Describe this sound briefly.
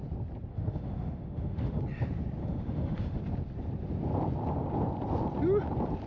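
Strong gusting wind battering the microphone, a heavy low rumble that surges and eases with gusts of about 25 mph.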